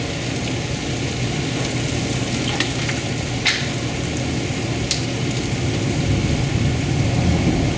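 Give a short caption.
Heavy rain hissing steadily, heard from indoors through a window.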